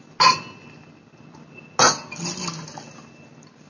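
Stainless steel measuring cup clinking twice against metal, with a faint metallic ring after each clink. After the second clink comes a short splash of hot water poured into a stainless steel bowl.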